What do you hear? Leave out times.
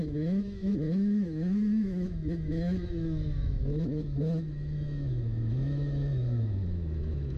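Motocross bike's engine revving up and easing off over and over as it is ridden around a dirt track, its pitch climbing and falling with throttle and gear changes.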